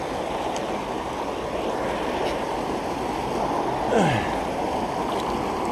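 Steady rushing water from white water spilling beside a stone wall. About four seconds in there is a short sound that falls in pitch.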